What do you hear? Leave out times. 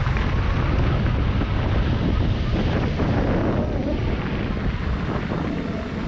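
Wind buffeting the camera's microphone as a mountain bike rides downhill, with a steady low rumble and frequent knocks and rattles from the bike going over rough, rocky ground.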